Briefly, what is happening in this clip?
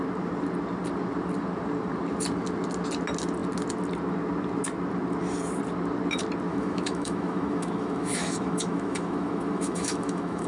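Eating crab by hand: scattered small clicks and crunches of crab shell being broken and picked apart, with chewing, over a steady background hum.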